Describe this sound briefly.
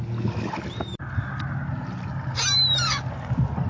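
Birds calling outdoors.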